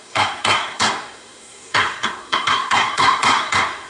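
Spoon knocked again and again against the blender jar to shake off a spoonful of sticky almond butter: sharp knocks with a short ring, about four a second, with a pause of nearly a second after the first three.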